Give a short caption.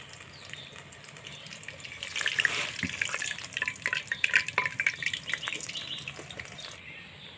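Besan-battered greens fritters sizzling and crackling in hot oil in a kadai.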